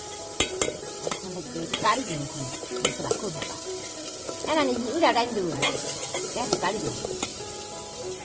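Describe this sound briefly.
Masala frying in hot oil in a pan, sizzling steadily, while a spatula stirs it. The spatula scrapes the pan over and over with squeaky scrapes that rise and fall in pitch, and it clicks against the pan now and then.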